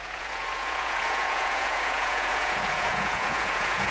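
Arena crowd applauding at the end of a figure skating exhibition program, swelling over about the first second and then holding steady.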